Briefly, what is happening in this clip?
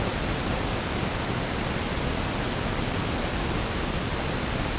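Steady, even hiss of a recording's noise floor turned up loud.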